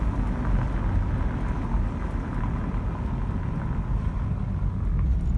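Steady low rumble of a car driving, heard from inside the car.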